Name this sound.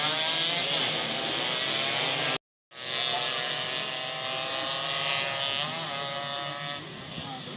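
motorcycle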